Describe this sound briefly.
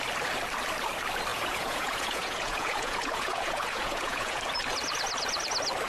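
A stream running over stones, a steady babbling and trickling of water.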